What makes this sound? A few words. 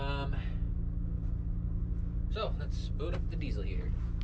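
furnace blower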